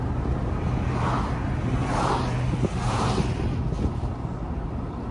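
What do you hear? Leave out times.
Car driving at road speed, heard from inside the cabin: a steady engine hum that shifts pitch a few times over constant tyre and road noise.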